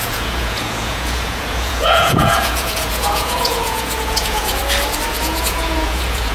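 Dogs whining with thin, long, wavering calls, and one short sharp bark about two and a half seconds in.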